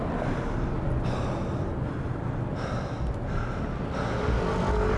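Longboard wheels rolling on city pavement, an uneven rumbling noise that grows louder about four and a half seconds in.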